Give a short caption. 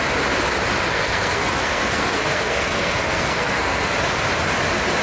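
Steady, unbroken rush of a waterfall's falling water.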